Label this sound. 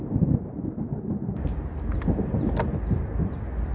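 thunder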